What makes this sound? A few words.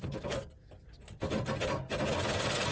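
hand saw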